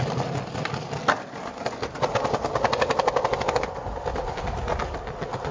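Skateboard wheels rolling over pavement. There is one sharp click about a second in, then a rapid run of clicks, about ten a second, from about one and a half to three and a half seconds in.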